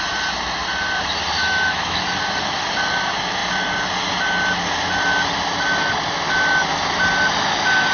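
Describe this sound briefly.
Volvo articulated dump truck reversing under load, its backup alarm beeping at a steady, regular pace over the diesel engine running. The engine grows gradually louder as the truck approaches.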